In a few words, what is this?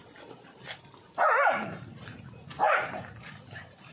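dog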